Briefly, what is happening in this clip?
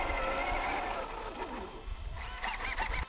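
Traxxas X-Maxx electric monster truck's brushless motor and gears whining.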